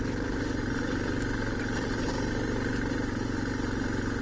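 Suzuki DR650's single-cylinder four-stroke engine running at a steady, moderate pace while the bike rolls along a gravel road.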